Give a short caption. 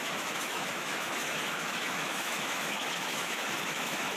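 Quarter-size hailstones pelting a deck: a loud, dense, steady patter of countless small impacts.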